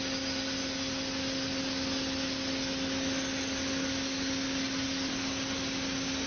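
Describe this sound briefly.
Hyd-Mech S-20A horizontal band saw running: a steady machine hum with a constant low tone and a fainter one an octave above, over an even hiss.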